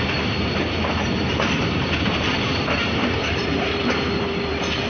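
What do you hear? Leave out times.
Mehran Express passenger coaches running at speed, heard from an open coach window: a steady loud rumble and clatter of wheels on the track, with a faint high whine throughout.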